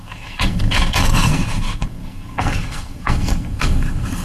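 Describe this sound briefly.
Paper pages of a picture book being turned and handled.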